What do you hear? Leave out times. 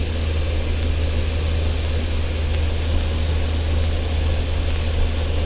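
Cabin noise of a Socata TB10 Tobago in flight: its four-cylinder Lycoming engine and propeller droning steadily. A deep, constant hum lies under an even hiss.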